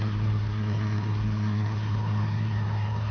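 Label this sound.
tractor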